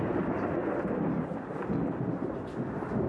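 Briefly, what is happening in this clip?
Thunder from an approaching storm: a long continuous rumble that swells several times.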